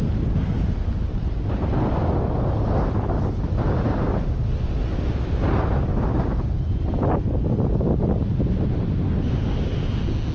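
Wind rushing over the camera microphone in paraglider flight: a steady loud buffeting with stronger gusts swelling up several times.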